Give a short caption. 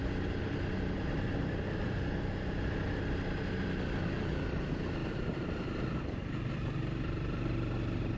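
Honda CRF300L Rally's single-cylinder engine running steadily at low road speed, heard from the rider's seat, with tyre noise on a dirt road.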